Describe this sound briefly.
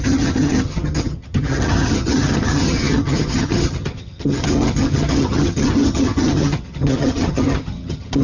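Black Sharpie marker rubbing and scratching across a cardboard box lid in drawing strokes.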